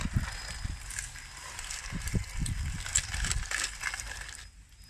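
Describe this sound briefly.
Radio-controlled model bulldozer driving through a muddy puddle.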